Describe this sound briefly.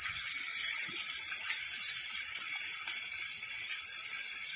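Bacon sizzling in a metal mess tin over a gas canister stove: a steady high hiss that slowly grows quieter.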